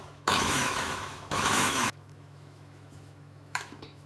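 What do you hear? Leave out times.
Indian mixer grinder (mixie) whipping sugar, curds and fresh cream, switched on and off in short pulses for gentle whipping. There are four runs.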